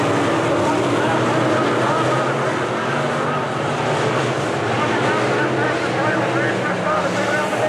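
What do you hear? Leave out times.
A pack of dirt-track sport modified race cars racing on the oval, several engines running at once, their pitches rising and falling and overlapping as the cars go through the turns and pass by.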